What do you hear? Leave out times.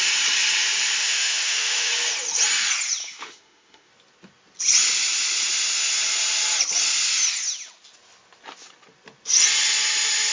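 Cordless drill boring pilot holes overhead into a wooden floor joist.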